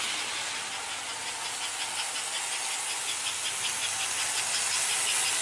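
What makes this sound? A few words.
toy train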